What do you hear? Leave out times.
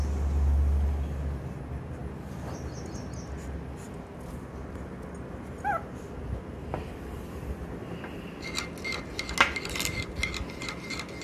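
Metal spoon stirring and scraping in a ceramic bowl of soft puppy food, with repeated clinks that ring.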